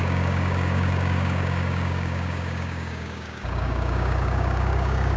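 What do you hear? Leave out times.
Heavy truck diesel engine idling steadily, with two abrupt jumps in the sound.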